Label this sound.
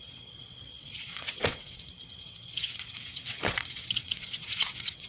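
knocking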